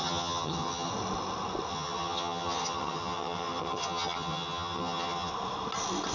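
Underwater ambience picked up by a dive camera: a faint steady hiss with scattered sharp clicks and crackles, a few louder clicks near the end.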